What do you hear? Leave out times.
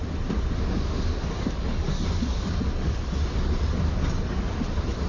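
Vintage electric tram running along the track, heard on board: a steady loud rumble of wheels and motors on the rails, with scattered clicks.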